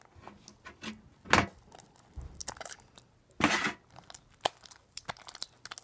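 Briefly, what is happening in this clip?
Homemade glue-and-borax slime squeezed and kneaded by hand, giving irregular wet squelches and crackles with short pauses between them. The slime is still gloppy, not yet fully set.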